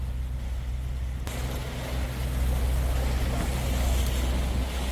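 A boat's engine running steadily with a low drone, under way on the river. About one and a half seconds in, a rushing noise of wind and water joins it.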